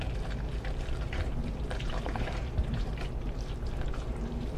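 Silicone spatula stirring thick, hot praline mixture of sugar, butter, evaporated milk and pecans in a glass bowl: faint, irregular wet scraping and small clicks against the glass. This is the final stir of the candy mixture before it is spooned out.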